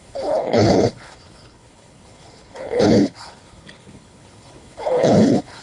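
Sleeping puppy snoring: three snores about two seconds apart, each lasting under a second.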